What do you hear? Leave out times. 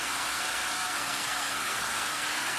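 Electric buffer running steadily, its motor whine dipping and wavering in pitch as the pad is pressed against the bare aluminum grill shell to polish it.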